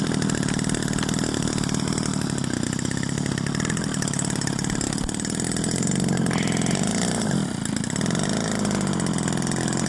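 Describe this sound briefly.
Radio-controlled model biplane's 50 cc gasoline engine running.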